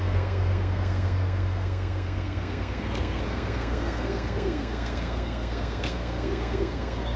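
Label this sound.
dove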